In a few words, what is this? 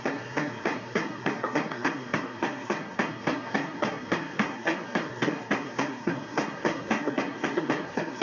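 hammer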